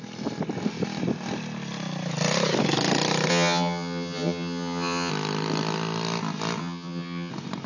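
Dirt bike engine coming closer and getting louder, loudest as it passes close by about two and a half to three and a half seconds in. Its note then drops slightly, and it holds steady and fades as the bike rides away.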